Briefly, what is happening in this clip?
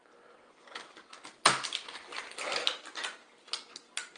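Small shiny foil-like packet being handled and opened with the fingers.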